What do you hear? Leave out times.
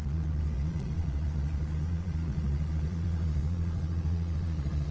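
Cummins inline-six turbo diesel in a Dodge Ram 2500, heard from inside the cab, pulling away.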